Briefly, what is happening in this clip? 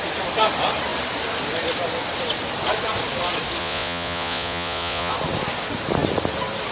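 City street ambience: a steady hiss of traffic on a wet road, with the indistinct voices of a group of people talking.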